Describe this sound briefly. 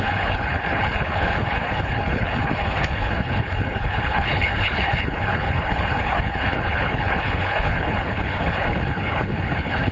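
Steady wind rush on a GoPro camera riding on a road bike at speed, with road noise from the tyres on asphalt beneath it.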